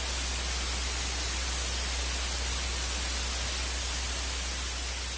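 Steady static hiss with a low, constant hum underneath, beginning to fade near the end.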